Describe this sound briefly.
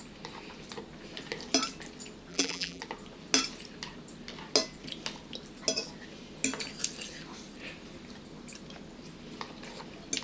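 Forks clinking and tapping against dishes and a bowl while eating: irregular light clicks, with a few sharper taps.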